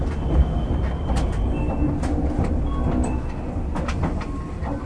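Ride sound inside a Tobu 200 series limited-express motor car, rebuilt from a 1720 series DRC car: a steady low running rumble with sharp wheel clicks over the rails and a few brief, faint high-pitched squeals. It grows slightly quieter toward the end.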